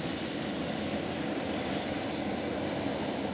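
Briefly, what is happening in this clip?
Boeing 737-200's JT8D turbofan engines running steadily at taxi power, a loud even roar.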